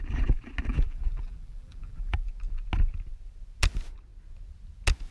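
Wind buffeting the microphone, then two close shotgun shots a little over a second apart. A couple of lighter knocks come shortly before the shots.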